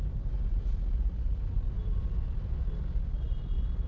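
A steady, deep background rumble with no distinct clicks or knocks.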